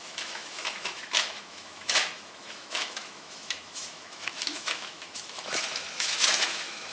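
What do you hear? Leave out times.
Newspaper crinkling and rustling under Groenendael puppies' paws as they play and scramble, with quick scratchy crackles coming in irregular spells.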